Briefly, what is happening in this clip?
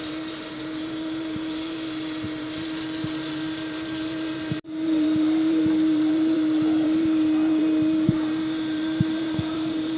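Aluminium stovetop pressure cooker whistling: steam escaping past its weight valve in a steady, pitched hiss, the sign that the cooker has come up to full pressure.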